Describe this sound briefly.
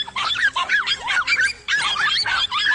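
Several dogs barking and yapping at once in rapid, overlapping, high-pitched barks.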